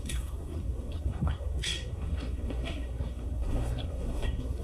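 Close-miked chewing and wet mouth clicks of someone eating king crab meat, with a sharper click about two seconds in, over a low steady hum.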